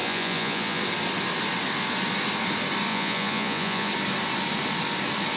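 Steady, unchanging hiss with a faint hum beneath it, from a reflux classifier test rig running, with water flowing through the column.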